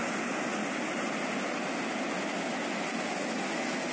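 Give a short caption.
Ocean surf breaking and washing up a sandy beach: a steady rushing noise.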